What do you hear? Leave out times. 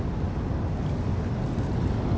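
Low, steady rumble of a large ferry's engines as it passes close by.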